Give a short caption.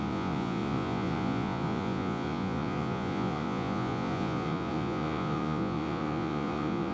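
Claas Lexion 480 combine harvester threshing barley, with the Ford New Holland 8970 tractor running alongside: a steady machinery drone with a few steady whining tones and no breaks.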